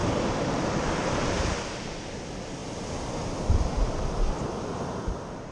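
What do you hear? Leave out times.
Ocean surf washing up a sandy beach, with wind rushing on the microphone.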